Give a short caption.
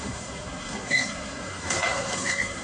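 Farm tractor's diesel engine running steadily at low revs as it reverses with an empty trailer, with a few clanks from the trailer and several short high squeaks.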